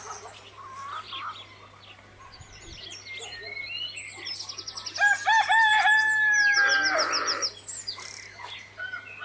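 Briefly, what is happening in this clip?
Farmyard ambience of chickens and small birds calling throughout.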